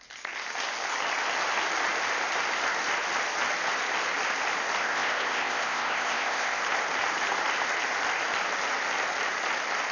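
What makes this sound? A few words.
audience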